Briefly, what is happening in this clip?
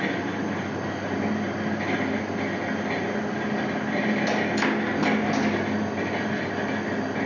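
Flywheel-driven soap-stamping press running with a steady mechanical hum.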